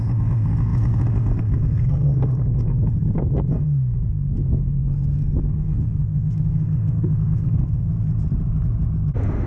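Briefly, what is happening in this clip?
Snowmobile engine running steadily at an even pitch while the sled travels through deep powder snow.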